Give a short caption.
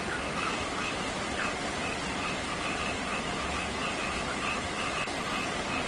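Steady rain falling on stone and water, mixed with water spilling over a small rock waterfall and a thin stream splashing down from above. Short high chirps repeat over the rain much of the time.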